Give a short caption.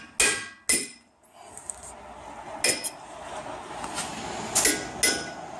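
Hammer driving a chisel against the slotted metal sleeve of a worn front wishbone (control arm) bush to split it off the arm's shaft.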